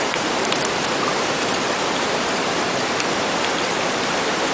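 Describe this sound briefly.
Underwater ambience picked up by a submerged camera: a steady hiss with scattered sharp clicks.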